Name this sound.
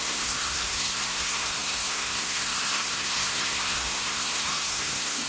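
shower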